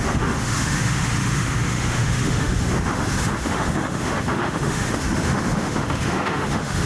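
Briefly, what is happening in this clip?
Wind buffeting the microphone from riding along at speed, with motorcycle engines running underneath.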